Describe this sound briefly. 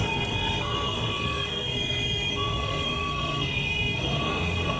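A crowd of motorcycles with engines running, under loud, continuous horn and siren-like tones.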